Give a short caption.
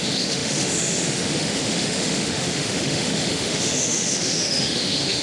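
Steady rushing of a flowing stream.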